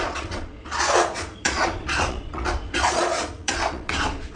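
Metal spatula scraping and stirring thick tomato masala around a metal kadai, in repeated scraping strokes one every half second or so.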